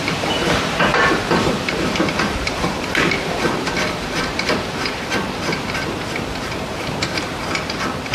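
Irregular metallic clicks and ticks of a wrench working the 17 mm caliper bracket bolts loose on a front steering knuckle, with a few sharper knocks among them.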